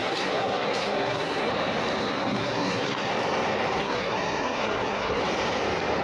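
Handheld gas blowtorch burning with a steady roaring hiss of its flame, played over old laminate to soften the glue so it can be scraped off the plywood.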